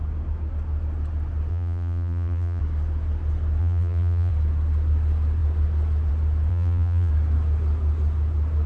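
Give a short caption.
Sightseeing boat's engine running with a steady deep drone, getting louder.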